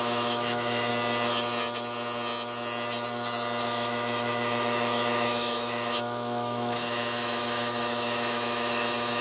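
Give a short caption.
Electric buffing wheel running with a steady motor hum, and a hiss that rises and falls as polishing compound and a steel hammer head are pressed against the spinning cloth wheel.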